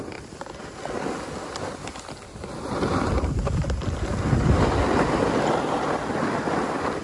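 Snowboard sliding and scraping over groomed snow, with wind rushing over the microphone. It grows louder about two and a half seconds in and eases off near the end.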